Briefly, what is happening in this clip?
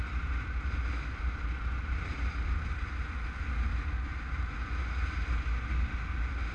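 Steady wind rush and low buffeting rumble on a helmet-mounted camera's microphone while riding along a road at a steady pace, with the vehicle's engine running underneath.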